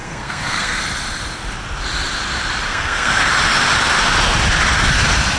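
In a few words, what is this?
ocean surf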